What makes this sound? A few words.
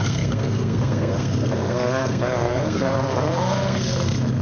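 motorcycle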